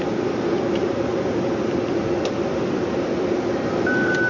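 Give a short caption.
Steady hum of a ventilation fan on a pathology grossing bench.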